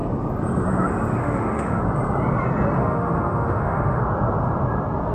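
Steady outdoor street noise, a continuous rumble of traffic with no distinct events.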